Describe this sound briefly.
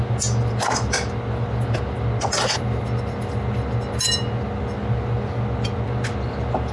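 Scattered light clinks of a glass mixing bowl and metal tongs as hands press panko breadcrumbs onto pieces of meat.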